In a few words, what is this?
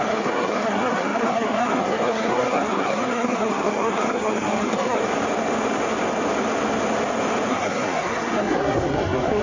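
vehicle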